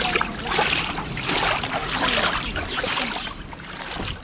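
Shallow stream running over rocks, with a low wind rumble on the microphone and many short chirps on top.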